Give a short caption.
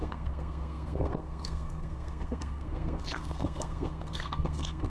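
Close-miked eating of a milk cream cake: wet chewing and lip smacking on soft cream, with irregular small crunches from the cookie crumbs in it. A steady low hum runs underneath.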